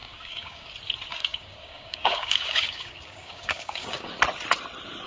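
Shallow muddy water sloshing and splashing as hands grope through it, with several sharper splashes from about one and a half seconds in.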